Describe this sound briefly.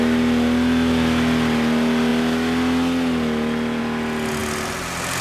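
Off-road trial truck engines working hard.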